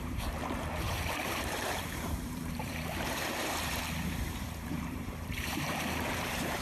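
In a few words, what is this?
waves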